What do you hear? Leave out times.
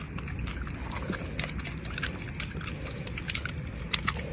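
A dog chewing soft wet food of rice and meat from a metal bowl and a hand: faint, irregular wet chewing clicks over a steady low hum.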